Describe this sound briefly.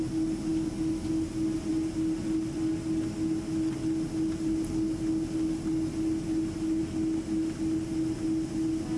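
Jet airliner engines humming steadily, heard from inside the cabin while the plane taxis: one strong unchanging drone over a rushing noise.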